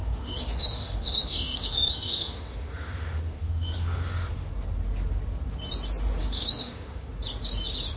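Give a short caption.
Songbirds singing: short, high chirping phrases that come one after another with brief gaps, over a faint low rumble.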